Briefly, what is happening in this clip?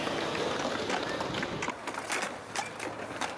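Skateboard wheels rolling on concrete.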